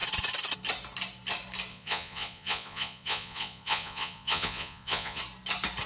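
Hydraulic shop press being worked in quick, even strokes, about three a second, each stroke short and sharp, as it pushes a bearing by its inner race onto the overdrive's cone clutch hub until it seats.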